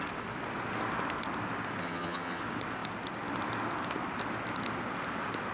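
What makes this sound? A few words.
wood fire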